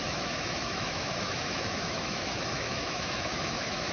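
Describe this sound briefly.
Steady rushing water of a waterfall.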